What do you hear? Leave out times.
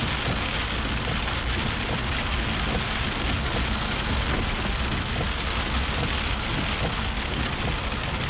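Rain falling on a car's roof and windshield, heard from inside the moving car, with a steady low rumble of the car travelling on the wet road.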